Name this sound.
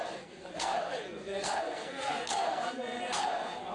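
chest-beating crowd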